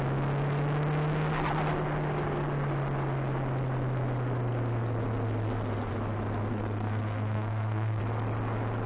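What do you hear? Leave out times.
Nissan Silvia S13's engine running hard, heard from inside the cabin over steady road and wind noise.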